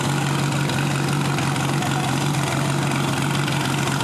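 Portable fire pump's engine running steadily with a constant hum while it pumps water through the attack hoses.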